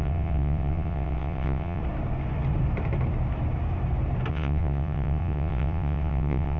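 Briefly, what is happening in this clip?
Cabin noise inside a moving Scania coach: the diesel engine's steady low drone under road and tyre noise. A faint whine rises slowly and eases back, and there are a few sharp rattles.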